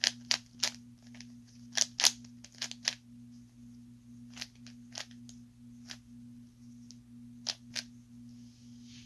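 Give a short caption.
A 3x3 Rubik's cube being turned by hand: irregular sharp clicks as the layers snap round, coming in quick runs with pauses between, over a steady low hum.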